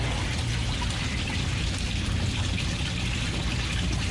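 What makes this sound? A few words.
water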